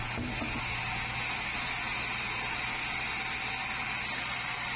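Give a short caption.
Band sawmill headrig sawing a log lengthwise: the band-saw blade runs steadily through the wood with a constant high-pitched whine.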